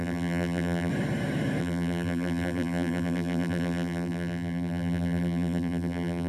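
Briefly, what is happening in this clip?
Diesel engine idling sound from a sound-fitted model Class 221 Voyager standing still: a steady low engine note that steps up and down a few times.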